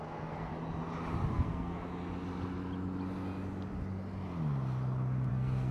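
Wind and road noise from a bicycle rolling along a concrete path, with a steady low hum that slides down in pitch about two-thirds of the way through and then holds.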